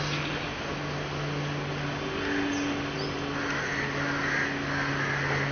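A steady low hum under a wash of background noise, with a short knock just after the start and a few faint calls later on.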